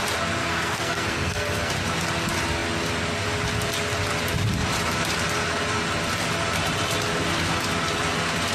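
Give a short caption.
Clear plastic polybag crinkling and rustling in scattered bursts as hands work it open.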